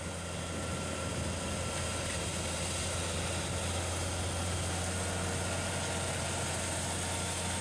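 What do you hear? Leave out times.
Fendt 930 tractor's six-cylinder diesel engine running steadily under load while pulling a seed drill, with a low hum.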